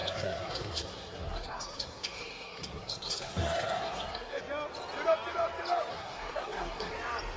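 Live basketball game sound: a ball bouncing on a hardwood court, with sneakers squeaking and players calling out during a drive to the basket and an offensive rebound.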